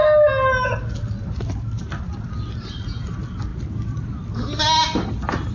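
Tokara goats bleating: one call right at the start that steps down in pitch over about a second, and a shorter, quavering bleat about four and a half seconds in.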